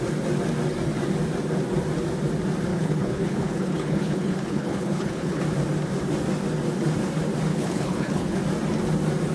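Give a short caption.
Passenger train hauled by Mallet tank steam locomotive #110 running along the track at a steady pace, heard from an open coach window: a loud, even running noise of the moving train and its wheels on the rails.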